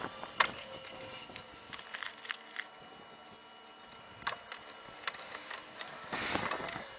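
Scattered light metallic clicks and clinks as gloved hands handle a rear brake caliper and a small bolt, with a brief rustling scrape near the end.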